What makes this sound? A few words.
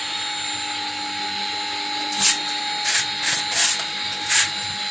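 rug centrifuge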